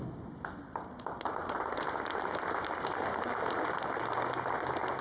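Crowd applauding: a few scattered claps at first, then many hands joining in about one and a half seconds in and clapping steadily.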